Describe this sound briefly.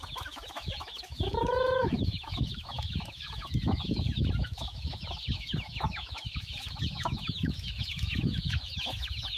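A flock of chickens clucking and calling, with a busy chatter of short high calls throughout and about three loud, drawn-out squawks that rise and fall in pitch. Bouts of low rumbling noise come and go and are the loudest part.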